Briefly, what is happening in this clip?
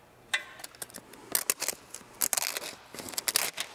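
Changing the sanding disc on a King Canada disc sander: the peel-off sheet rustling and a run of clicks as the new adhesive disc is handled and pressed onto the plate.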